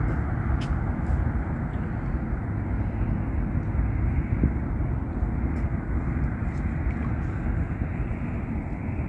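River water rushing steadily: an even, deep rush of noise with no breaks or distinct events.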